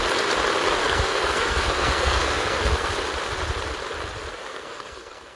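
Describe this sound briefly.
Steady rushing water noise, with irregular low rumbles like wind buffeting the microphone.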